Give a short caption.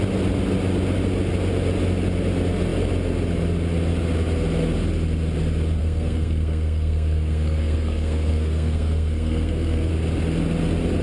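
Inside the cockpit of a 1969 Citabria 7ECA, its 115 hp four-cylinder engine and propeller make a loud, steady drone over rushing airflow. The engine note shifts a little in pitch as power and attitude change through the aerobatic manoeuvres.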